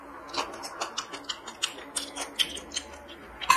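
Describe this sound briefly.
Fingers mixing rice on a steel plate: many small wet clicks and squelches.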